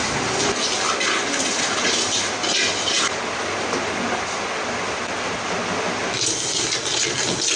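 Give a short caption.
Dry rice grains stirred and scraped around a wok with a wooden spatula while they roast for rice coffee, in intermittent runs of scraping and rattling.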